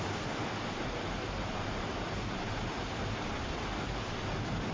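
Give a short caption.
Niagara Falls: the steady, dense rush of a huge volume of falling water, with no let-up.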